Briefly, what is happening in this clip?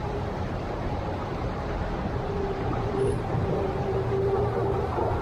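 Steady rush of falling water from a small waterfall.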